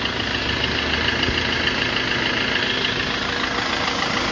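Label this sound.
car engine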